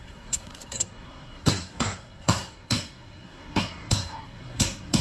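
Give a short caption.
Sharp metal-on-metal knocks of a hand tool striking engine parts: a few lighter taps.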